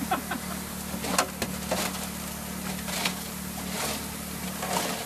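Stones and gravel knocking in the metal hopper of a highbanker sluice, eight or so sharp clacks spread over a few seconds, over a steady rush of water. A small pump engine hums steadily underneath.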